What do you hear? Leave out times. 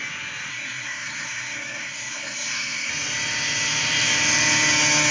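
Vintage two-stroke racing snowmobiles at full throttle down a drag strip, a high-pitched engine whine that grows steadily louder as they approach.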